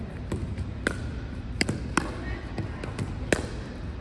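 Pickleball rally: paddles hitting a plastic ball and the ball bouncing on a wooden court, about five sharp pops spread over the few seconds.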